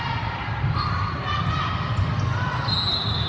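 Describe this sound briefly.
Indoor volleyball rally.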